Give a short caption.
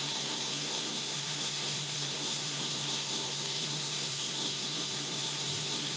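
Steady running noise of a cable extrusion line: a constant motor hum under a strong high hiss.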